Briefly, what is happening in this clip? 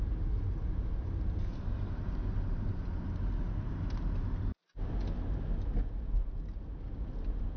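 Steady low rumble of road noise inside a Toyota Prius driving on wet, rain-soaked streets.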